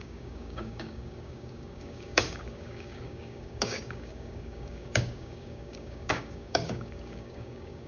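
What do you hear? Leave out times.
Spoon knocking and scraping against a pot of boiling water as water spinach is pushed in and stirred: about ten irregular clinks.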